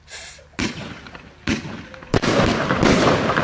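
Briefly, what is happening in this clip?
Alpha Fireworks 'Ultra', a 20-shot 25 mm consumer firework cake, firing.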